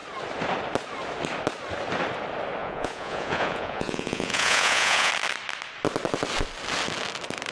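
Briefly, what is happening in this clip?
Piromax PXC309 Photon firework battery, a 236-shot cake of 20–30 mm tubes, firing shot after shot: a rapid string of sharp bangs and pops.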